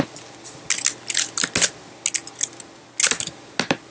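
About a dozen sharp, irregular clicks from a computer keyboard and mouse, with short gaps between them: keystrokes and clicks while switching applications and opening the browser's developer tools.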